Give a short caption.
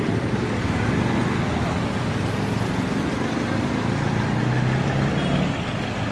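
Slow road traffic passing close by: car and motor scooter engines running with a steady low hum and tyre noise on a wet road.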